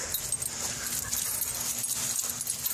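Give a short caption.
McNab dog making several short, excited whining calls in play, over constant rumble and rustle from a handheld camera being swung about.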